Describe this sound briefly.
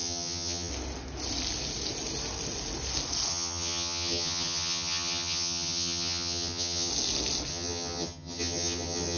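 Garden hose spraying a steady stream of water onto a rug and tiled paving, a continuous hiss and spatter with a few brief breaks.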